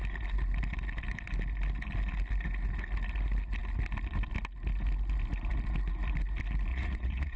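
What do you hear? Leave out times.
Wind rushing and buffeting over an action camera's microphone while riding a mountain bike fast down a dirt trail: a loud, steady rush, deepest in the low end.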